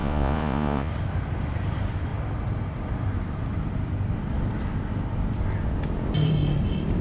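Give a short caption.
Steady road traffic passing.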